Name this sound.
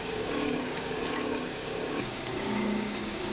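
machine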